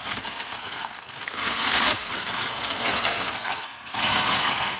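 White packing wrap rustling and crinkling as it is pulled out of a shoe box and handled, with one louder crinkle about two seconds in.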